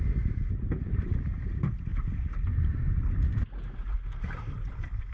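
Wind buffeting the microphone on an open boat, a steady low rumble, with a few light knocks, the clearest about one and two seconds in.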